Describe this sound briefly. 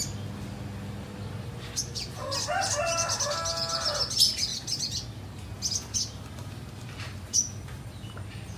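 Caged little spiderhunter (sogok ontong) giving clusters of sharp, high chirps several times.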